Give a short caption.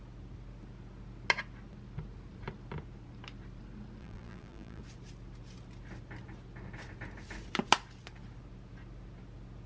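Metal chopsticks clinking and tapping against a ceramic bowl and plate as pieces of braised short rib are served: a handful of separate light clinks.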